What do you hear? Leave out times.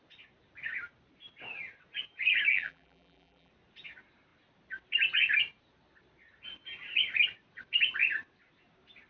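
Red-whiskered bulbul singing.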